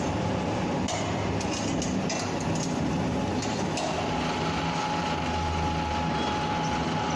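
Charcoal ball press machine running: a steady mechanical hum from its drive, with scattered knocks and clatter as the rollers press the charcoal powder into balls.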